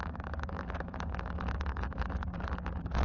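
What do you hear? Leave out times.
Wind rushing over the microphone of a bicycle-mounted action camera, with steady road rumble and frequent small knocks from bumps in the surface.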